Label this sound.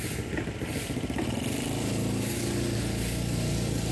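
vehicle engine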